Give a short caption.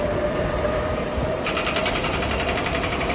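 SMRT Alstom R151 electric train pulling out of a station platform, its traction motors whining steadily higher in pitch as it gathers speed over wheel-on-rail rumble.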